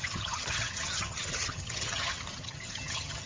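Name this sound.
pouring water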